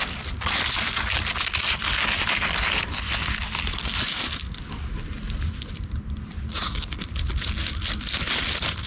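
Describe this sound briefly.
Leaves rustling and crinkling as garden plants are handled and parted, in two spells.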